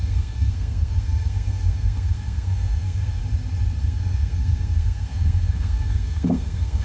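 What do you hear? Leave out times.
A steady low rumble.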